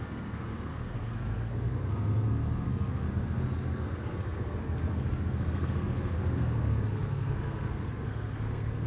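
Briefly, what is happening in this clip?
Inside a 2019 New Flyer XN40 city bus.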